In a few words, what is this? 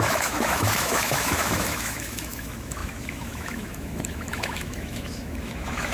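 swimming splash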